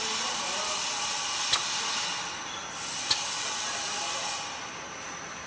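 Semi-automatic perfume bottle filling and crimping machine running: a steady hiss with three sharp clicks, about a second and a half to two and a half seconds apart.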